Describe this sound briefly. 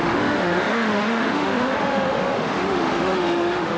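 Engines of a pack of midget race cars running at racing speed, several overlapping engine notes rising and falling in pitch as the cars pass.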